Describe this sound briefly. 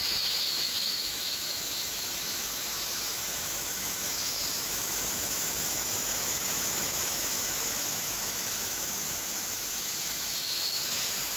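CNC machining centre milling an aluminium plate with a small end mill under coolant spray: a steady hiss of cutting and spray, with a high spindle whine.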